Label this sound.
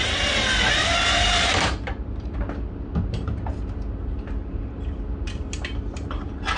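electric screwdriver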